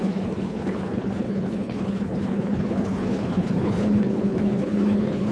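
Cigarette offshore powerboats with Mercury Racing 1350 supercharged V8 engines running at speed through rough inlet water. A steady deep engine drone over water and wind noise, growing louder toward the end.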